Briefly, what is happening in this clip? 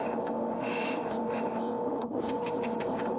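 Fine-point Sharpie permanent marker drawing on paper.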